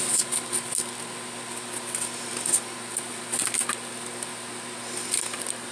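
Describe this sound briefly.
Green satin ribbon petals being handled by fingers: scattered small rustles and clicks of the slick fabric.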